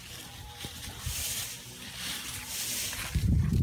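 Dry fallen leaves rustling as a Bernese Mountain Dog shifts about in a leaf pile. The rustle stays faint at first, then turns into loud, dense crackling near the end.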